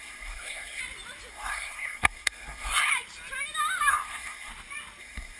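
Children's high voices shouting and squealing while bouncing on an inflatable bouncy castle, with two sharp knocks a bit under two and a half seconds in and low thuds from the bouncing.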